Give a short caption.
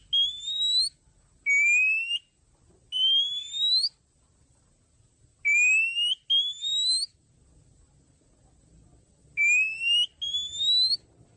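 Oriental magpie-robin (kacer) calls used as a trapping lure.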